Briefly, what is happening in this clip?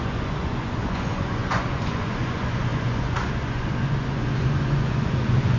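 Steady rumble of street traffic.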